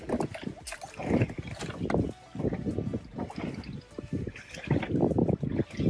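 Wind buffeting the microphone in uneven low gusts.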